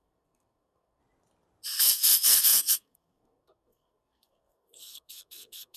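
Compressed-air blow gun hissing: a loud, pulsing blast of about a second, then five short, quieter puffs near the end.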